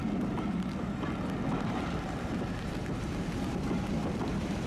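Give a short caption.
Diesel train running close by.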